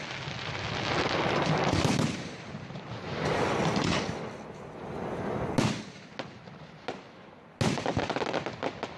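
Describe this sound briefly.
Aerial fireworks shells bursting in a display.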